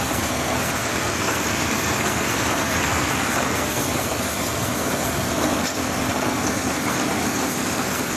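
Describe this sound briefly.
Tractor-driven rice thresher running steadily: a continuous mechanical din of the spinning threshing drum and the tractor's engine, with grain and straw passing through.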